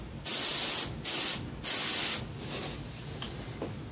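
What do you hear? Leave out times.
Airbrush spraying paint in trigger bursts while outlining.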